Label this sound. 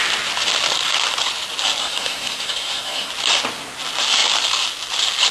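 plastic wrap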